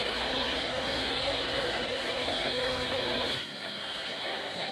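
Loaded iron-ore gondola wagons of a long freight train rolling past close by, their wheels rumbling steadily on the rails, under a droning hum with a few held tones. About three seconds in, the deep rumble and the drone drop away abruptly and the rolling goes on quieter.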